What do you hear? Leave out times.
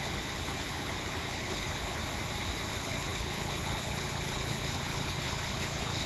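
A Bayerische Regiobahn regional train running at a station platform, a steady rumble and hiss with a low hum.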